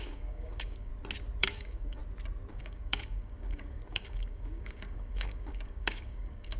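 Metal fork clinking and scraping against a stainless steel plate while gathering noodles: an irregular run of sharp metallic clicks.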